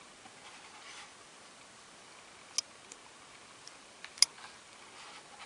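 Stiff page of a hardcover photo book being turned by hand: faint paper swishes and two sharp clicks, the second and louder one about a second and a half after the first, as the page flips over.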